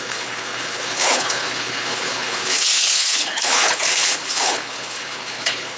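Metal parts of a torn-down Onan opposed-twin engine being handled: scattered clinks and knocks, with a couple of short scraping rustles about two and a half and three and a half seconds in, over a steady low hum.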